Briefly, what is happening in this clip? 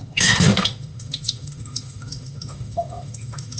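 Handling noise of a straight razor over a wet honing stone: scattered light clicks and taps.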